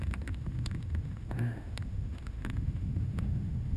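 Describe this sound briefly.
Mountain bike rolling over a rough trail: a steady low rumble of tyres and wind, with frequent irregular sharp clicks and knocks from the bike rattling over bumps.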